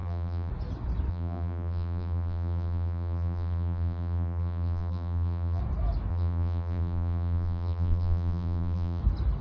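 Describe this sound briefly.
Wind rumbling on the microphone, with a person's light footsteps on asphalt ticking along and a few faint short chirps now and then.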